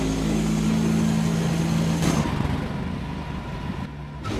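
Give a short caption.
Wood-Mizer LX55 bandsaw mill running as its head travels along the track sawing pine boards into 1x1 stickers, a steady engine-and-blade drone.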